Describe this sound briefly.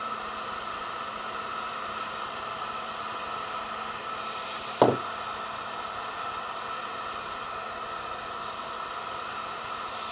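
Heat gun running, a steady blowing hiss.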